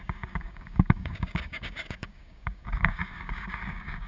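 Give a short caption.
Irregular knocks and rubbing close to the microphone.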